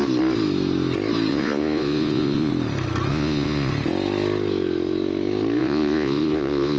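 YCF Bigy pit bike's single-cylinder four-stroke engine being ridden hard through a series of bends. The revs climb on the throttle and drop back several times as the rider works the turns.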